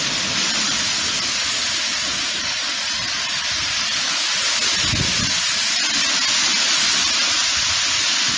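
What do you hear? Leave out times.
Cyclone wind and rain: a steady hiss of wind-driven rain and wind.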